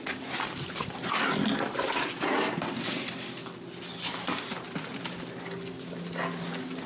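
Boxer dogs barking in play: a quick flurry of short barks about one to two seconds in, then a few scattered ones later.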